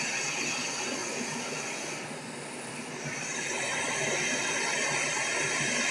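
Hot air rework station blowing a steady hiss of hot air onto a laptop motherboard to desolder a small capacitor. The hiss dips briefly about two seconds in.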